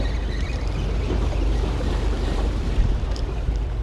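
Wind buffeting the microphone over the wash of waves breaking against the rocks of a breakwater.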